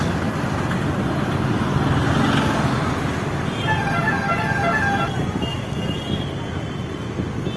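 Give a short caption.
Busy street traffic heard from a moving two-wheeler: a steady mix of engine and road noise from scooters and auto-rickshaws.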